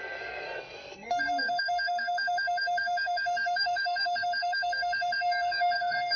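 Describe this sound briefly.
Midland NOAA weather radio sounding its alert for a severe thunderstorm watch.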